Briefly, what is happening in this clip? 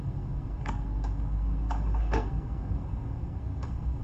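About seven sharp computer mouse clicks, scattered and irregular.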